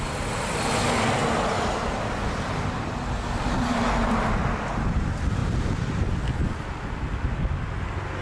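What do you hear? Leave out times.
Road traffic heard from a moving scooter: a steady rush of wind and road noise with motor vehicles passing in several swells.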